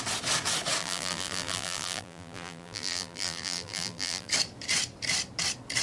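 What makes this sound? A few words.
scraping tool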